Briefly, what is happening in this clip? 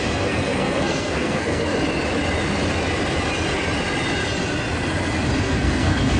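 Double-stack intermodal freight train rolling past: the steady rolling noise of the well cars' wheels on the rails, with faint high-pitched wheel squeal running through it.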